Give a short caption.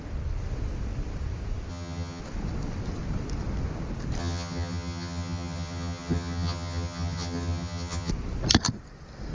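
Steady wind rumble on the microphone with rustling of leaves and brush while walking through undergrowth.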